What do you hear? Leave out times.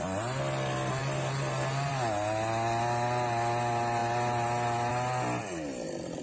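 Small two-stroke chainsaw cutting logs, running at high revs.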